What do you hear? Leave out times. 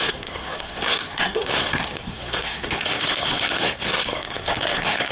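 Thin plastic packaging and a zip-top bag crinkling and rustling in an irregular run as salad greens are handled and packed.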